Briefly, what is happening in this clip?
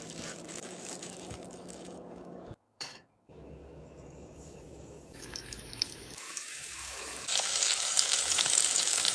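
Chicken drumsticks sizzling as they fry in oil in a Dutch oven.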